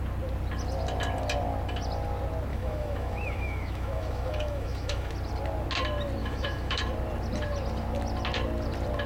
Av. des Pêcheurs, La Teste-de-Buch, France - Haubans joués par les vents dans le port
C'est un matin, il fait beau et un léger vent marin fait bouger les haubans d'un voilier. Je pars à sa rencontre et l'enregistre m'étonnant de donner une intention à ces vents qui joueraient du hauban de ce voilier. Cet enregistrement a été réalisé dans le cadre du projet "Amusa Boca" pour l'observatoire "Les nouveaux terriens".
Enregistreur : zoomH6 et built-in XY microphone
France métropolitaine, France, 9 March